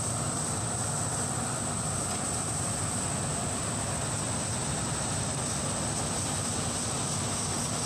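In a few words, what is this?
insects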